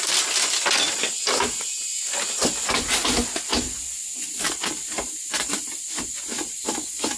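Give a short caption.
Insects droning steadily at a high pitch.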